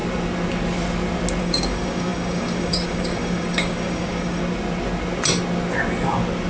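A few light clicks and clinks of small metal parts being handled on a workbench, the sharpest about five seconds in, over a faint steady hum.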